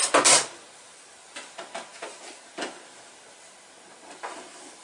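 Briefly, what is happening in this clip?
Handling noises at a sewing machine: scattered light clicks and rustles as sail fabric is positioned and adjusted.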